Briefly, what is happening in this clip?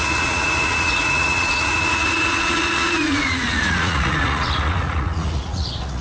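Small electric motor turning the bicycle-wheel rotisserie whines steadily.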